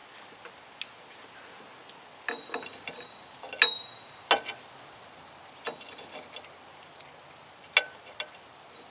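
Hand tools clicking and clinking on a Jeep Cherokee's rear drum brake parts: scattered light ticks and taps, with a few sharper metal clinks, one ringing briefly, around the middle and one near the end.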